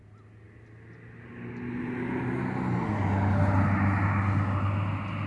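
A motor vehicle passing by, its engine hum and tyre noise growing louder for a few seconds, then starting to fade near the end.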